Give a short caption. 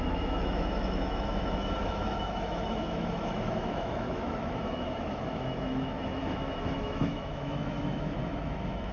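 Freightliner Class 66 diesel locomotive passing close by at low speed, its EMD two-stroke diesel engine running, with a steady high squeal from the wheels on the rails that slowly shifts in pitch.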